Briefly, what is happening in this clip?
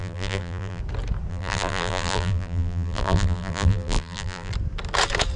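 Sharp, irregular plastic clicks and clacks from handling and firing a black toy sniper rifle.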